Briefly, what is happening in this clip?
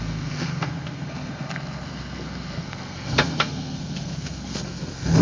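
Suzuki SJ413's 1.3-litre four-cylinder engine on a steep rock climb.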